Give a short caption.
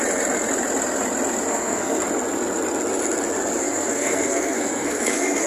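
Massey Ferguson tractor's diesel engine running steadily at low revs, driving a tubewell pump through a long flat belt.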